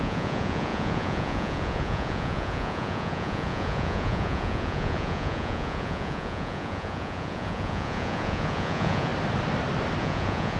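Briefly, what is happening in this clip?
Sea waves rushing in a steady wash, with wind on the microphone.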